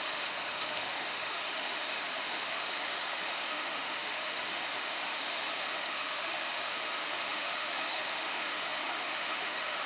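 Steady hiss of background room noise with a faint low hum, unchanging throughout, and a couple of faint clicks about half a second in.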